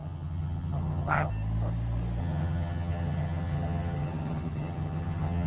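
Backhoe loader's diesel engine running steadily as it drives by, louder near the end. A dog barks twice, once near the start and again about a second in.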